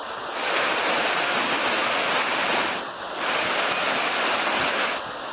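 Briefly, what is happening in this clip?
Artificial wave pool's machine-made waves breaking and churning, a steady loud rush of splashing water.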